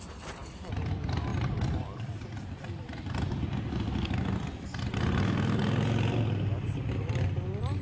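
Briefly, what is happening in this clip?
City street traffic.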